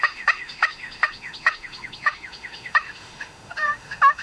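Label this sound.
turkey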